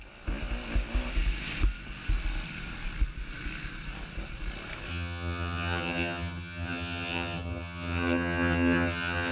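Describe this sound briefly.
Motocross dirt bike engine revving hard and rising and falling in pitch through the gears as it races around the track, with brief throttle cuts every so often.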